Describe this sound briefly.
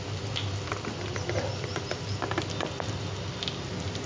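Bread tikki patties shallow-frying in oil in a pan over a low flame: a gentle, steady sizzle with small scattered pops and crackles.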